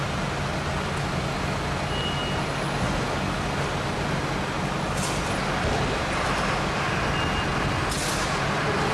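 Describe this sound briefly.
Diesel engines of Mercedes-Benz fire engines idling with a steady low hum.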